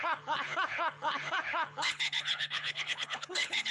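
A man laughing hard in repeated 'ha' bursts, about three a second. After about two seconds the laughter turns faster, higher and breathier.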